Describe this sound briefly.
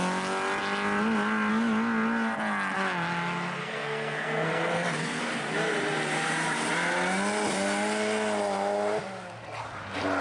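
Rally car engines at full throttle through tight bends, the pitch repeatedly climbing as they rev and dropping at gear changes and lifts, as several cars pass one after another. Tyres squeal in the corners.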